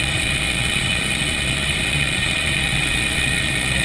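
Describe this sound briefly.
Helicopter in flight heard from inside the cockpit: a steady drone of engine and rotor with a steady high whine over it, unchanging throughout.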